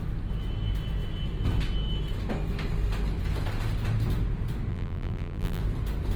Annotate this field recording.
ride in one of the many elevators of Valparaiso, at Artilleria.